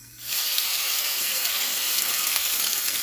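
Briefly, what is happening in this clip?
A meat-topped tortilla frying in a nonstick pan.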